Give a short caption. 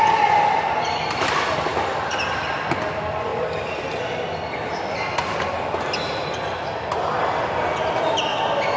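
Badminton rallies in a large, echoing hall: repeated sharp racket strikes on the shuttlecock, with short shoe squeaks on the court mat.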